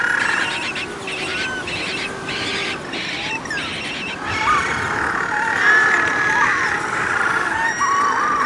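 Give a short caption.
A breeding colony of little penguins calling at night: many birds at once, with overlapping calls that rise and fall in pitch.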